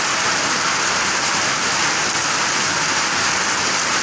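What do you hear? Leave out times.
Heavy rain falling steadily on grass, a dense even hiss.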